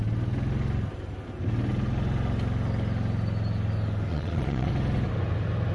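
Golf cart engine running under way, easing off briefly about a second in and then running steadily again.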